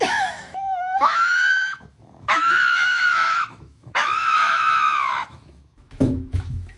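A dog screaming: three long, high-pitched cries, the first rising in pitch and the next two each held for about a second.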